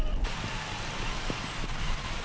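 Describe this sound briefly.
Electric RC crawler truck (Traxxas TRX-4 with a HobbyWing XeRun sensored brushless motor) whining as it drives over grass and mud, the pitch rising and falling with the throttle.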